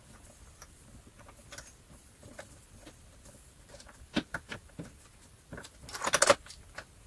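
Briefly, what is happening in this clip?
Scattered small metallic clicks and clinks of bolts and hardware against a steel stool tray as they are fitted by hand and left loose, in a few short clusters with quiet gaps between.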